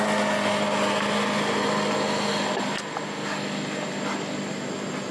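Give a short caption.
An engine hums.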